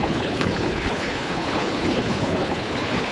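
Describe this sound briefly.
Ocean surf washing against shoreline rocks, a steady rushing, with wind buffeting the microphone.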